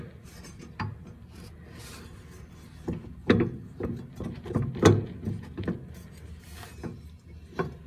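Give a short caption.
A lawn mower blade being handled and fitted back onto its spindle under the mower deck: irregular knocks and clicks of metal on metal, with rubbing and scraping in between.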